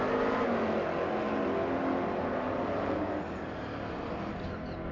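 Engines of two drag-racing muscle cars running loudly together at the start line, with shifting engine pitch; the sound drops a little in level past halfway.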